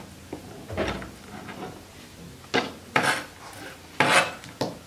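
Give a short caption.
Kitchen knife chopping an onion on a plastic cutting board.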